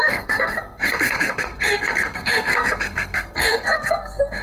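A woman voice actor laughing in a high-pitched, rapid run of short giggles, performed as the laugh of a playful, cheeky young child.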